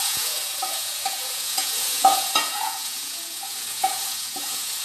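Egg 65 balls being stirred and tossed in a sizzling non-stick frying pan with a steel spoon, which clinks and scrapes against the pan several times, most sharply about two and a half seconds in.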